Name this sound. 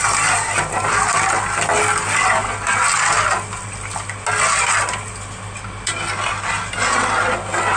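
spoon stirring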